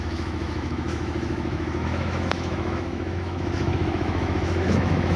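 IMT 539 tractor's three-cylinder diesel engine running steadily under load as it hauls a trailer of logs, growing louder toward the end. A single sharp click about two and a half seconds in.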